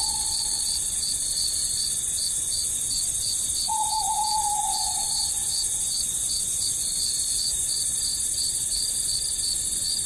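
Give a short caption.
Night ambience of crickets chirping in a steady, pulsing chorus over a high insect hiss.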